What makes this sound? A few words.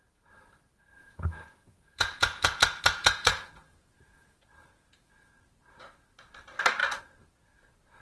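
paintball marker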